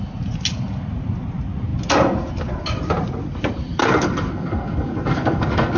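Handling noise from an air-conditioner condenser's top fan guard with the fan motor and blade mounted on it, as the fan motor is being swapped. There are two sharp knocks about two and four seconds in, the second the loudest, and a run of small clicks and rattles near the end.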